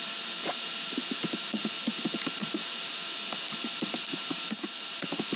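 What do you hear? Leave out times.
Typing on a computer keyboard: irregular key clicks, some in quick clusters, over a steady background hiss.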